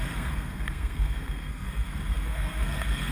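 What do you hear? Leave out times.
Wind buffeting an action camera's microphone as it moves downhill on a skier, with a steady low rumble, and the hiss and scrape of skis running over packed snow that grows brighter in stretches.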